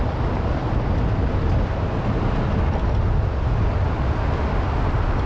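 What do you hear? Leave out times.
Wind rushing over the microphone of a moving bicycle, with tyre and road noise beneath it, as a steady, heavy rumble.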